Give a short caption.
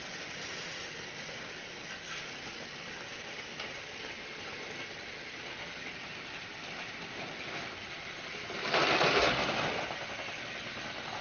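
Battery-powered Trackmaster toy trains running on plastic track: a steady small-motor whir with wheel rattle.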